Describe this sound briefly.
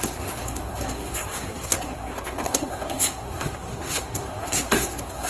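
Two-week-old Miniature Bull Terrier puppies suckling at their mother's teats: an irregular stream of small wet smacking and clicking sounds, with a faint steady hum underneath.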